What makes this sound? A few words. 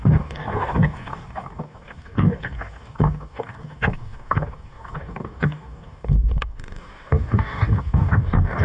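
kayak paddling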